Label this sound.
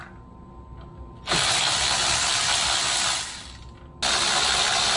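power ratchet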